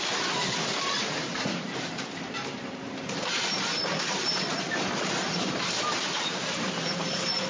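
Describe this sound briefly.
Demolition excavator with a grapple tearing out a steel electrical panel and its conduit: sheet metal crunching, scraping and clanking, with brief high squeals of bending metal, over the steady running of the Volvo excavator.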